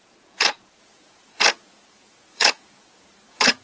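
Steady ticking: four short, sharp ticks evenly spaced one second apart, with silence between them.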